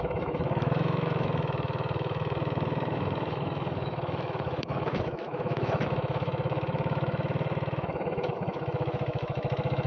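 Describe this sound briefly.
Motorcycle engine running steadily while riding, with a constant hum and occasional short knocks as the bike goes over a rough, potholed dirt road.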